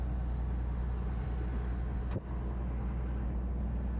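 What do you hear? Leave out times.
New Holland L521 combine harvester's Fiat diesel engine running steadily at idle.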